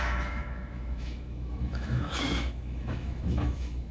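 A single sharp knock with a short ringing tail right at the start, then a soft, breathy rustle about two and a half seconds in, over a low steady hum.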